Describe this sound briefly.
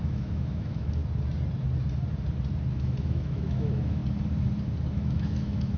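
Republic Seabee amphibian's single pusher piston engine idling on the water with a steady low drone.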